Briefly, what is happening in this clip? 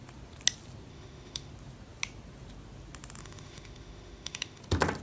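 Snap-off utility knife blade cutting into a bar of soap.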